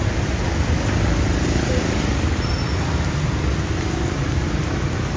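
Steady city road traffic: a continuous low rumble of passing cars and other motor vehicles.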